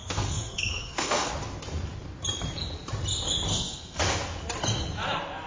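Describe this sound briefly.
Badminton rally in a gym hall: rackets strike the shuttlecock several times, each sharp hit echoing. Between the hits, sports shoes squeak briefly on the wooden floor and footsteps thud.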